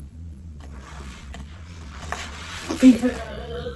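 Rustling and light knocks of things being handled and rummaged through, with a loud sigh about three seconds in, followed by a spoken word, over a steady low hum.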